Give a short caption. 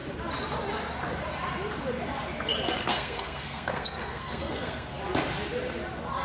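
Table tennis balls clicking off paddles and tables in irregular runs of sharp ticks during rallies, from this table and neighbouring ones, over the steady talk of people in the hall.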